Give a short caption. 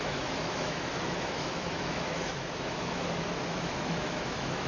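Steady, even mechanical noise of a running Swiss roll manufacturing line: conveyor belts, motors and blowers working together without a break.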